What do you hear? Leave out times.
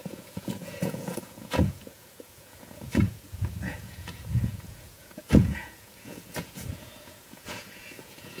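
A chainsaw bar pinched fast in a birch log, the saw not running, while a long lever pries at the log: scattered knocks, scrapes and creaks of wood and tool.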